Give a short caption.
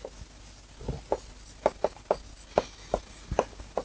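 Pen tip tapping and scratching on an interactive display screen while handwriting: a string of faint, short, uneven clicks.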